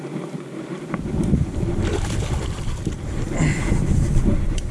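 Wind buffeting the microphone of a chest-mounted action camera: a low, rough rumble that starts suddenly about a second in, with a few light knocks.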